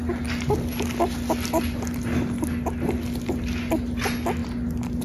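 A young puppy lapping and smacking wet puppy mush off a gloved hand: a run of short, wet smacks, several a second, over a steady low hum.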